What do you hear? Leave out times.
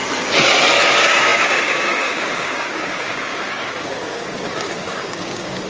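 Traxxas TRX-4 Bronco RC crawler's electric motor and gear drivetrain whining as it drives over dry leaves.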